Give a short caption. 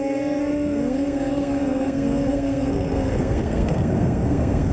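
Snowmobile engine heard from on board the sled.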